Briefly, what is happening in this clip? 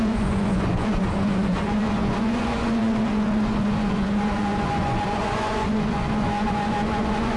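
Ferrari F430 GT2 race car's V8 heard from inside the cockpit at racing speed. The revs climb in each gear and drop back at each shift.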